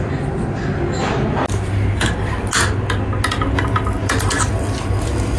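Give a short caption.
A run of light clicks and taps from a long-nosed gas lighter being worked at a small tabletop burner.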